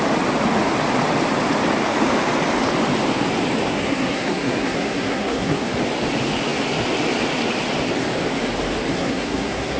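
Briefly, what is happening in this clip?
Steady rush of a fast-flowing stream tumbling over rocks.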